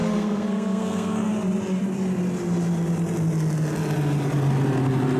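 Mini stock race car engines running on the dirt track, their pitch falling slowly and steadily as the cars wind down.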